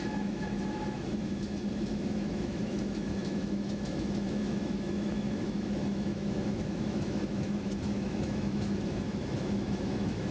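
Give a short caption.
Steady cabin noise inside an Airbus A320neo taxiing: its Pratt & Whitney geared turbofan engines run at low thrust with a constant low hum, over a rumble from the airframe and wheels.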